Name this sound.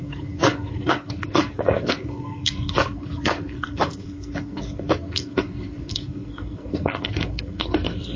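chewing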